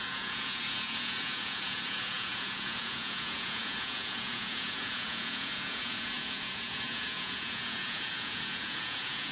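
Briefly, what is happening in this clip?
Joborn CNC bridge saw's water-cooled diamond blade cutting a stone slab: a steady, loud hiss.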